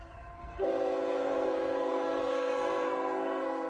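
Diesel locomotive air horn sounding one long, loud blast of several notes at once, starting about a second in over a rising train rumble and held steady.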